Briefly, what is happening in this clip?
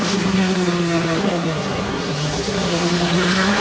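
Racing superbikes' engines at high revs as the bikes pass on the circuit, several engines overlapping. The pitch glides up and down.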